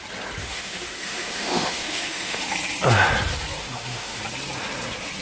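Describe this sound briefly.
Steady rushing outdoor background noise.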